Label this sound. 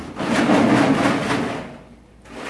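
paper rustling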